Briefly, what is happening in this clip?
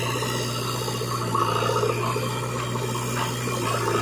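Diesel engines of a JCB 3DX backhoe loader and a Sonalika DI 740 tractor running steadily while the loader works.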